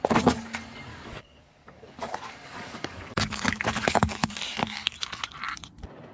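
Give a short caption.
Small plastic objects and candies cracking and crunching under a car tyre.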